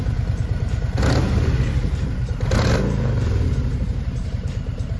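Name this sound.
motorcycle engine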